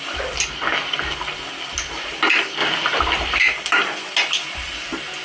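Puri deep-frying in hot oil in a metal kadhai: a steady sizzle, with a few sharp clicks and scrapes of a steel slotted spatula against the pan between about two and four seconds in.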